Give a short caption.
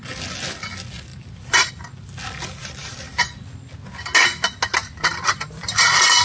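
Irregular clinks and clatters of hard objects being handled and set down, about a dozen separate knocks.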